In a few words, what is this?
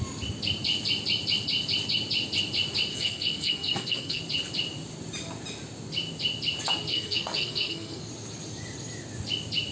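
animal call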